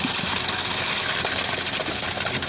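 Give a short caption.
Concrete pump running steadily while concrete is pushed through its delivery hose.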